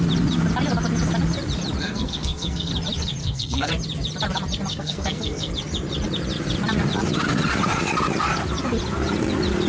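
Chickens clucking, over a rapid, even, high-pitched chirping of about seven pulses a second, with a louder spell of clucking near the end.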